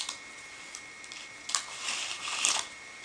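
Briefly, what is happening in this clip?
Two puppies playing on carpet: scattered clicks, scuffles and rustles, with a plastic dog bowl being knocked about and mouthed.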